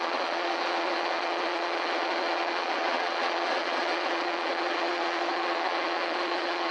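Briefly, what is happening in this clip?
Qantas twin-engine jet airliner's engines running at raised thrust, a steady jet roar with a constant hum and a faint high whine. The airliner is not moving despite the thrust, a sign that something is wrong with it.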